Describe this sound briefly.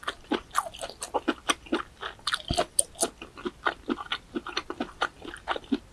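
Close-miked ASMR chewing of boiled snail meat.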